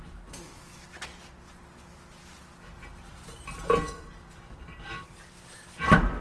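Heavy steel parts clanking and knocking while a truck's brake drum is worked onto the axle hub: a few light knocks, then two loud ringing clanks, about four seconds in and near the end, the last with a deep thump.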